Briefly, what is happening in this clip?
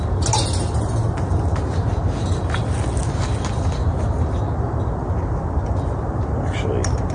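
Scattered metallic clinks and rattles as a steel garden stake is knocked and worked against a chain-link fence, over a steady low rumble.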